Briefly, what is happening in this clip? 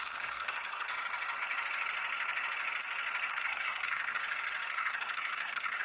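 DCC sound decoder in an N gauge Class 27 model playing a recorded Class 27 diesel engine through its small speaker, thin and without bass.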